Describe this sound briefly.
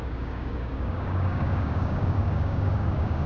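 City street traffic.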